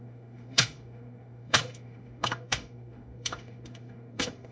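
Frozen crinkle-cut fries set down one at a time on a foil-covered baking pan: about half a dozen sharp clicks at irregular intervals, roughly a second apart.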